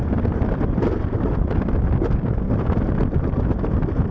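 Wind buffeting an action camera's microphone over the rumble of a summer toboggan sled running fast down a stainless-steel trough, with a few knocks from the sled in the track.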